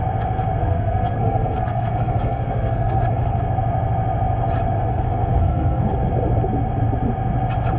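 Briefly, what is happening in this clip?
Steady mechanical hum with a droning tone, heard underwater beside a big container ship's hull and propeller.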